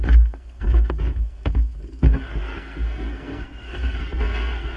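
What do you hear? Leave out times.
Water rushing and gurgling around a GoPro Hero 4 in its waterproof housing as it is dipped and held underwater, over a low rumble.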